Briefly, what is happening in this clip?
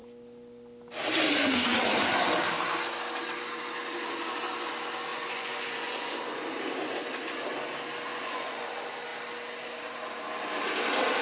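OO gauge model train running on the layout track.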